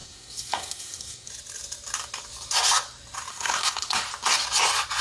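Scissors snipping through a folded sheet of scrapbook paper, a quiet series of short, irregular cuts as the blades work along a traced shape.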